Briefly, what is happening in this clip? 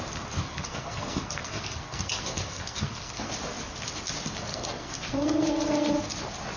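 Hoofbeats of a Hanoverian mare trotting and cantering loose on the dirt footing of an indoor arena, a steady run of soft thuds.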